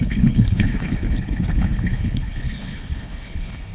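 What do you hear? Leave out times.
Scuba diver breathing through a regulator underwater.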